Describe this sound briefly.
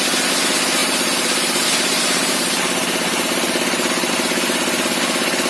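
Engine-driven homemade table saw running steadily, its large circular blade spinning under power.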